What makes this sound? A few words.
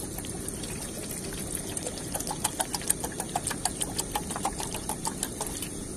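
pouring water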